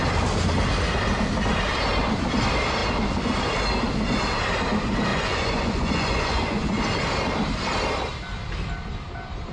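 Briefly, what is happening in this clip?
A container freight train hauled by an EF210 electric locomotive passing close by.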